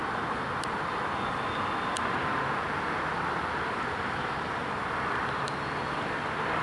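Steady distant city traffic noise, a continuous hiss-like rumble, with a few brief sharp clicks scattered through it.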